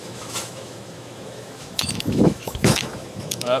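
A bowler's approach steps, then a heavy thud about three seconds in as the Roto Grip Exotic Gem bowling ball lands on the lane at release; the thud is the loudest sound, and the ball then rolls away down the lane.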